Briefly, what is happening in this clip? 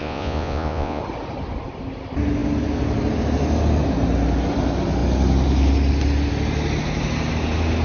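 Double-decker bus engine running close by in street traffic.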